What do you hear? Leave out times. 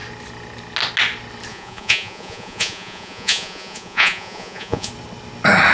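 A man cracking his knuckles one after another, about nine short, sharp cracks spaced irregularly.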